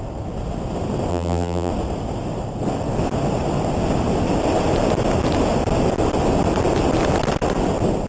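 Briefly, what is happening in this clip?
Wind rushing over the camera microphone as a Subaru Forester XT is driven hard, swelling and easing with the car's speed. The car's turbocharged flat-four engine runs faintly underneath.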